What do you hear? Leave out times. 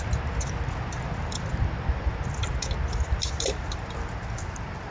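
Scattered small clicks and ticks of animals feeding among the seed hulls under a bird feeder.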